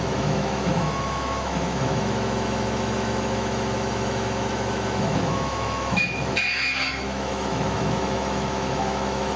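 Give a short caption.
Tormach PCNC 1100 spindle turning a carbide end mill through 6061 aluminium, pushed at a fast feed.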